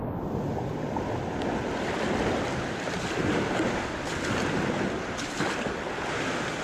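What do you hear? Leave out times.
Sea kayak paddling: the paddle blades splash into the water and sea water rushes and laps around the hull, with wind buffeting the microphone.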